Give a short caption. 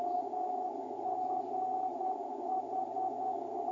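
2-metre (144 MHz) amateur radio CW beacon heard through an all-mode transceiver's receiver: a single Morse code tone keyed on and off over steady receiver hiss.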